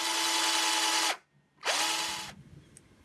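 Small electric motor, like a power tool's, whirring up to speed twice: a run of about a second and a half, then a short burst of about half a second.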